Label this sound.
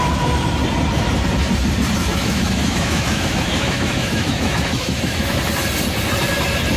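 freight train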